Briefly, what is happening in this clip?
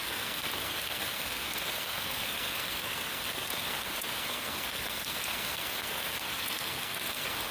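Steady rain falling on forest foliage: an even hiss with scattered louder drops.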